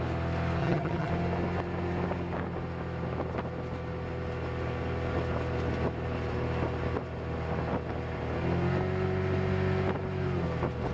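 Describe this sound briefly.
Freshly rebuilt Mercury 135 hp outboard running at speed while being broken in.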